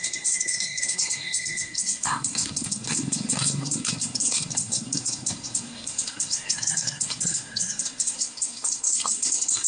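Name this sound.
chewing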